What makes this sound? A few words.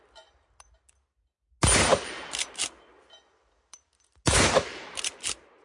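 rifle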